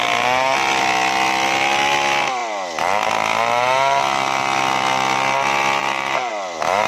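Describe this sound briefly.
Stihl two-stroke chainsaw running at full throttle under load while ripping lengthwise along a waru (sea hibiscus) log.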